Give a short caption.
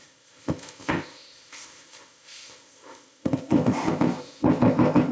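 Plastic case of a small 12 V sealed lead-acid battery knocking and rattling as gloved hands handle it: three bursts of rapid clicks.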